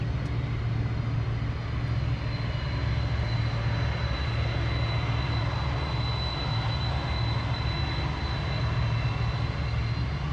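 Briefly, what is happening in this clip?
Boeing 747 freighter's four jet engines whining and rumbling at low thrust.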